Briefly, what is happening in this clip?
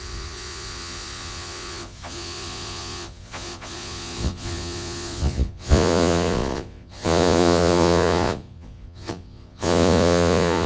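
Cordless drill driving screws into deck boards.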